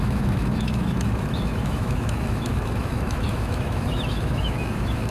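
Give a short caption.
Outdoor ambience: a steady low rumble, with small birds chirping briefly now and then over it.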